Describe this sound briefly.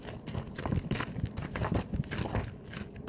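Sticky dragon fruit bread dough kneaded by hand on a tabletop.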